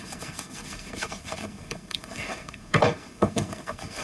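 Soft cloth rubbing over a leather shoe's upper, dry-buffing off excess beeswax shoe cream. About three seconds in there is a sharp knock, followed shortly by a lighter one.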